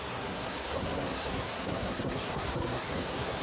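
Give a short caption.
Near hurricane-force wind gusts rushing and buffeting the microphone, with irregular low thumps of wind hitting the mic.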